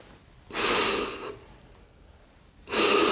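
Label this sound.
rescue breath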